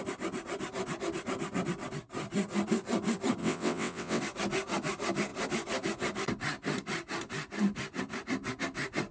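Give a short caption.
Tajima Japan Pull 265 Japanese pull saw cutting a thin slice off a beech block in fast, steady back-and-forth strokes.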